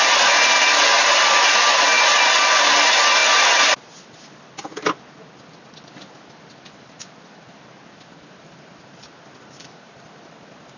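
A hand-held hair dryer blows steadily to dry a coat of Got2b glue on a wig cap, then switches off suddenly about three and a half seconds in. After that come a few faint snips of small scissors trimming the cap.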